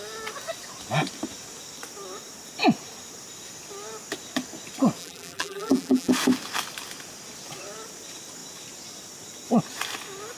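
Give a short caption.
Steady high insect drone in the background, broken by scattered short, sharp knocks and clicks.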